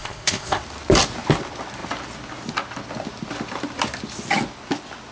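Scattered clicks, rustles and knocks of packaging being handled and worked open, with one louder knock about a second in.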